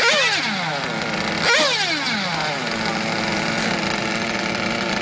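Radio-controlled drag cars speeding away down the strip: two sudden high whines, one at the start and one about a second and a half later. Each drops quickly in pitch as the car goes off. A steady low hum runs underneath.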